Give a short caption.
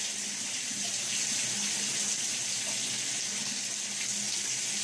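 Shower spray running steadily, water pouring onto the tiled wall and a wet parrot on a shower perch, with a faint low hum underneath.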